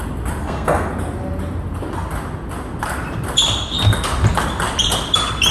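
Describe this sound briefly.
Table tennis ball clicking off bat and table in a rally.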